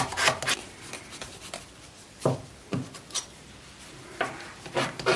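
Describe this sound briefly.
Razor blade scraping the surface off a wooden plane handle.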